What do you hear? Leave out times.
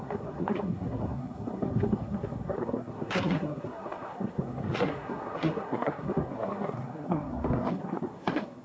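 Battlefield gunfire: a dense, continuous stream of rifle and machine-gun shots mixed with heavier artillery booms, with sharper individual cracks standing out at intervals.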